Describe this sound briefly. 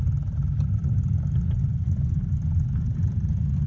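A miniature-railway train running along the track, a steady low rumble.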